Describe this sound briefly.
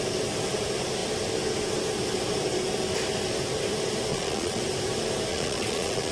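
Steady hum and air rush of air-handling and ventilation machinery, with a faint steady whine running through it.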